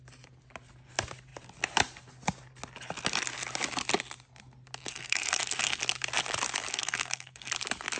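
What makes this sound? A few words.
packaging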